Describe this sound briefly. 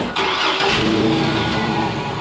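A heavy cardboard box being dragged and bumped across a van's cargo floor: scattered knocks, thumps and scraping, with footsteps on gravel.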